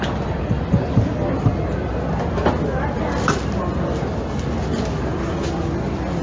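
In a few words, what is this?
scoop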